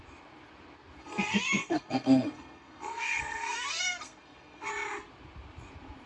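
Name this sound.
cat meow recording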